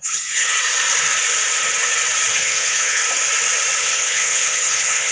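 Yogurt-marinated chicken dropped into hot ghee in a pressure cooker, setting off a sudden sizzle a moment in that then runs on steadily as the meat fries.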